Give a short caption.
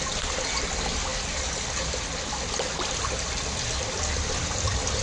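Pond water trickling steadily.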